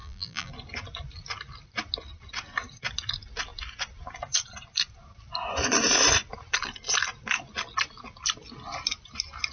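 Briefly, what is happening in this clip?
Close-up wet chewing and mouth sounds of someone eating black bean sauce noodles (jajangmyeon): a steady scatter of small wet clicks and smacks.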